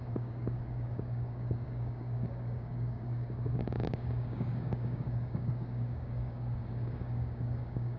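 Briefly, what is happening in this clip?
Cat playing fetch on a quilted bed with a small toy.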